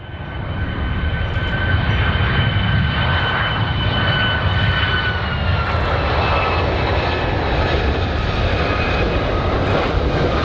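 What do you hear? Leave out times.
Icelandair Boeing 757's turbofan engines on landing approach: a steady two-tone whine over a low rumble.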